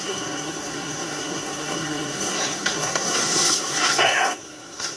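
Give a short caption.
Rustling and rubbing of paper sheets being handled, over a steady hiss and low hum.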